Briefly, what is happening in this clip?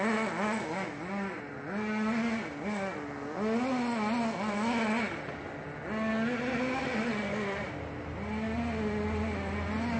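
Redcat Lightning STR nitro RC rally car's small glow engine revving up and down again and again as the car is driven around.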